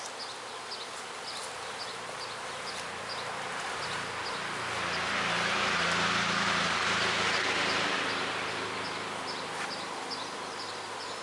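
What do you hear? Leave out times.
Honeybees of a busy colony buzzing around an opened wooden hive.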